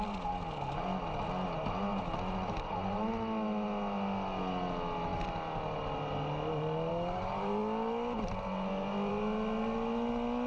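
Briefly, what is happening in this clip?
Honda CBR1000RR Fireblade superbike's inline-four engine at racing speed.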